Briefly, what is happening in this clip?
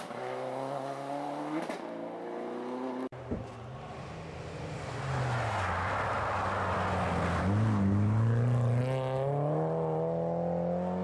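Rally cars passing on a snow-covered gravel stage, the first two of them Subaru Impreza hatchbacks. Each engine revs hard, its pitch rising and dropping through gear changes, over the hiss of the tyres on the snow. There are three passes, and the sound cuts off abruptly between them.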